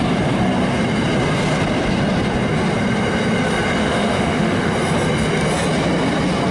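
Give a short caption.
Freight train wagons rolling past close by: a loud, steady rumble of steel wheels on rail with faint steady high ringing above it.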